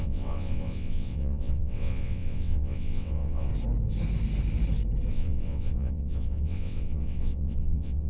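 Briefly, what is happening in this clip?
Steady low rumble of a Pesa SunDeck double-deck coach running on rails, heard from inside its lower deck.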